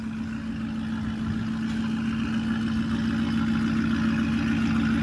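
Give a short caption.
Chevrolet Silverado's 6.2-litre V8 running through long-tube headers, high-flow cats and a Borla ATAK cat-back exhaust, heard at the dual tailpipes.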